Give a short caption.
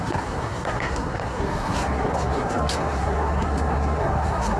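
Footsteps on paved stone: a run of sharp, irregular steps over a low steady rumble.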